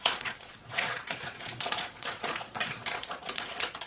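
Foil wrapper of a Pokémon trading card booster pack being torn open and crinkled: a dense, irregular run of sharp crackles, as the cards are pulled out of the pack.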